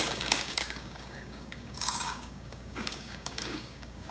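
Crackling of a Cheetos chip bag as a hand reaches in, then crunchy Cheetos being bitten and chewed, with a few separate crisp crunches.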